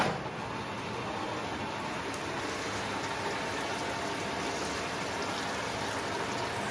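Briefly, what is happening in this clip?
Gildemeister AS20 multispindle automatic lathe running a machining cycle, with coolant splashing.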